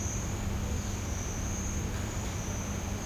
Early morning Interior room tone + exterior natural ambience
This recording is done inside a closed room very early in the morning. You can hear the exterior ambience from inside of crickets and frogs. Useful if you are looking for an ambient sound that will give you the feel of a room and a post-rain environment outside. Recorded on my iPhone 12 Pro using Dolby On app.